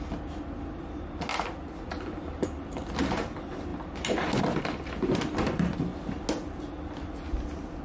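Scattered sharp clicks and knocks, bunched into a burst of clatter around four and a half to five and a half seconds in, over a steady low hum.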